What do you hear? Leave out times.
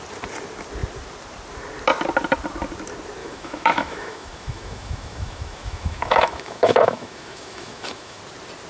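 Footsteps and loose stones on rocky scree: scattered crunches and clatters of rock.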